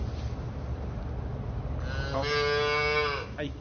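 A young calf bawling once: a single long, high-pitched moo lasting just over a second, starting about two seconds in, over a steady low rumble.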